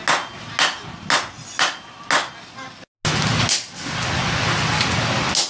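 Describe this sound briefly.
Hand hammer striking a red-hot steel sword blade on a steel stump anvil.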